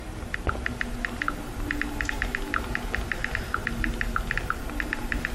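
Thumb-typing on a smartphone: a quick, irregular run of light tapping clicks, several a second, starting about half a second in.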